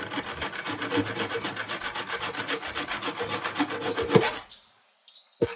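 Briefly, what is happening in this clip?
Hand saw cutting through a wooden axe handle flush with the steel head, sawing off the old handle in quick back-and-forth strokes.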